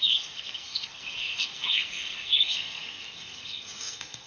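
Wild budgerigars chattering in quick, high chirps through the first three seconds or so, then faint scratchy rustling.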